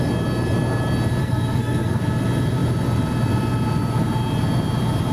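Helicopter cabin noise: a loud, steady deep drone from the rotor and engine, with several constant high-pitched tones riding over it.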